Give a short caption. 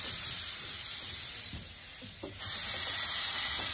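Steam hissing loudly from the U-class narrow-gauge steam locomotive Zillerthal in two long blasts.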